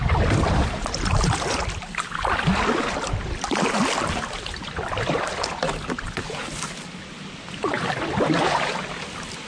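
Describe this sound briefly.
Kayak paddle strokes.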